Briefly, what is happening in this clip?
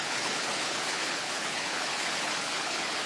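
Loud, steady, unbroken rush of Niagara Falls, masses of water plunging over the brink into the gorge.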